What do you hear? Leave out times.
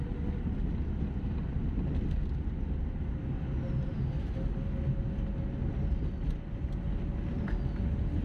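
Car heard from inside the cabin while driving on a wet road: a steady low rumble of engine and tyres, with a faint whine that rises slowly in pitch.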